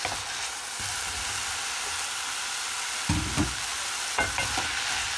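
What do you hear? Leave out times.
Vegetables and shimeji mushrooms sizzling as they are sautéed in a ceramic-coated pot, with a wooden spatula clicking and scraping against the pot as they are stirred.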